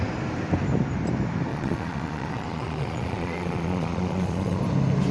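Tour bus diesel engines on an uphill road: one bus runs away up the bend while a second bus approaches, its engine growing louder from about three and a half seconds in, over tyre and road noise.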